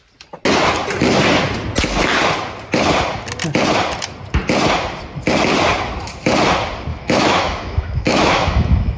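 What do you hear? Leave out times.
A .22 LR Henry H001 lever-action rifle firing shot after shot, each a sharp crack, with the lever cycled between shots.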